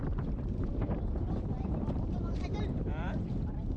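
Strong wind buffeting the microphone in a steady low rumble, with a brief voice falling in pitch a little before the end.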